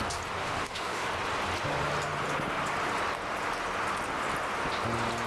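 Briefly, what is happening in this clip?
Rain falling steadily, a dense, even hiss of drops.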